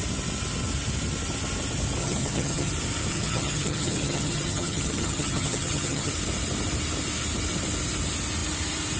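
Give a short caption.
CNC lathe turning a large metal ring, the tool cutting under flood coolant: a steady machine hum with a high hiss and a few faint steady tones.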